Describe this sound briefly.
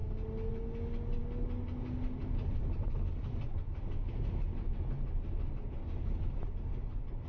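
Steady low rumble of a car driving on city streets.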